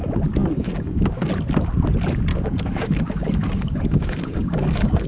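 Wind buffeting the microphone in a steady low rumble, with small waves slapping irregularly against the hull of a fishing boat.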